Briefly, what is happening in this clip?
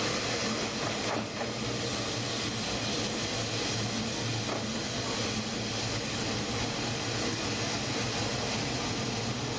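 Diesel train running along the rails with a steady rumble.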